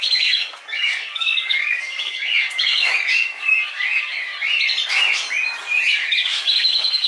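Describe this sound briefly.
A dense chorus of many small birds chirping and calling at once.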